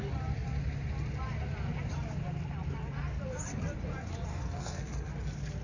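Outdoor background: a steady low rumble with faint, distant voices chattering.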